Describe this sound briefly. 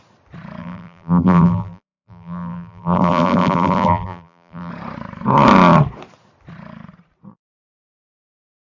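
Lion roaring in a series.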